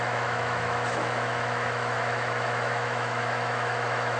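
Steady mechanical hum with an even hiss, unchanging throughout and with no cutting or knocking.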